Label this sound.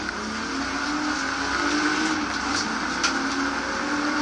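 car engine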